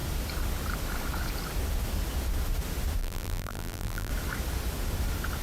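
Kayak paddle dipping and dripping in calm creek water, a scatter of faint small splashes in two bursts, over a steady low rumble.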